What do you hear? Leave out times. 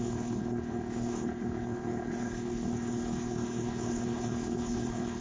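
Airbrush hissing as it sprays, over the steady hum of a small airbrush compressor.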